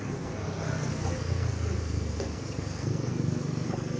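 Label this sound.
vehicle engine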